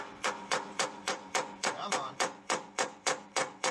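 Hammer striking a stuck, rusted front leaf-spring shackle on a Ford Model A frame, metal on metal, about three and a half even blows a second, each with a short ring, to drive the shackle loose.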